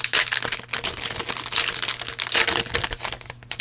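Foil trading-card pack wrapper being torn open and crinkled by hand, an irregular crackling that dies away shortly before the end.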